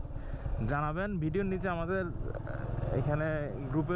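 Motorcycle engine running steadily while riding, with a person's voice speaking over it twice.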